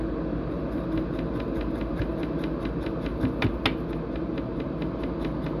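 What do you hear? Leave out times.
A steady low mechanical hum, like a fan or motor running.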